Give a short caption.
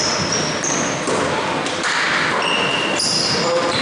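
Basketball shoes squeaking on a hardwood court in several short, high-pitched chirps as players move during play, with voices.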